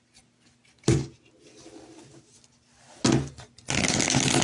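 Two sharp knocks about two seconds apart, then a deck of tarot cards being shuffled from about four seconds in, a dense rapid crackle.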